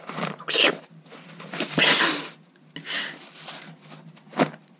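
A few short, breathy vocal bursts from a woman, the loudest a half-second hiss about two seconds in, with a small click near the end.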